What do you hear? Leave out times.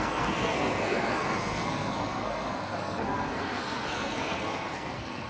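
Performance cars' engines and exhausts as they pull away and drive past on a wet road, in three short clips cut together.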